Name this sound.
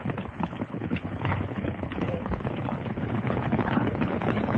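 horse hooves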